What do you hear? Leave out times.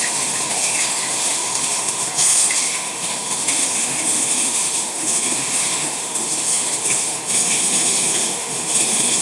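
Tap water running steadily into a stainless steel kitchen sink, rinsing it down around the drain strainer.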